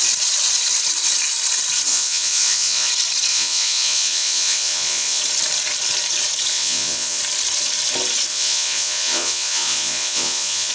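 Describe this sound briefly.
Sliced onions sizzling in hot oil in a cooking pot.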